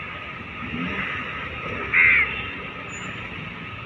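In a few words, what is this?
crow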